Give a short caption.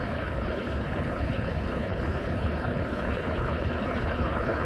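Boeing 747's four jet engines running as the jet rolls along the runway.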